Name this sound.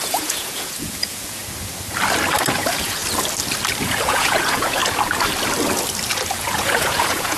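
kayak paddle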